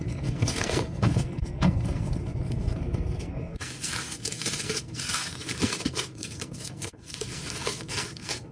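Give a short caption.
Packaging and containers being handled: a dense run of clicks, knocks and crinkles.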